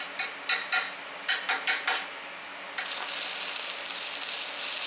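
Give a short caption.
Stick-welding arc from a 7018 rod at 155 amps on steel box tubing. It starts with a quick run of sharp cracks as the arc is struck and catches.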